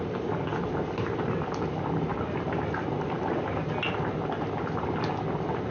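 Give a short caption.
Pot of rice and split peas in coconut milk boiling on the hob.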